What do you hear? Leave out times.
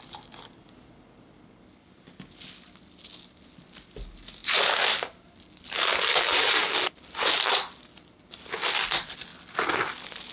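Plastic cling film crinkling and rustling in short bursts as it is handled, pulled and spread flat on a table.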